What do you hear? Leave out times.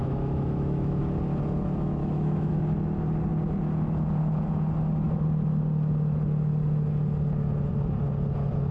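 Kawasaki Versys 650 parallel-twin engine running at road speed, its pitch rising and falling several times as the throttle is worked through the bends, with wind rumble on the microphone.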